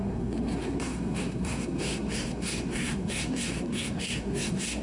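Flat hand file scraping the ends of an annealed copper-wire loop, squaring them so they meet up. The strokes are short and even, about three a second, and start about a second in.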